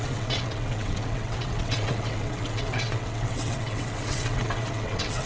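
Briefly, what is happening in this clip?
Miniature motor-driven grain sieve running: a steady low hum from the small motor and shaking screen, with a dense scatter of small ticks and hiss as wheat grains rattle over the mesh and slide down the metal chute.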